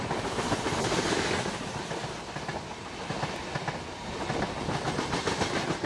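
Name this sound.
train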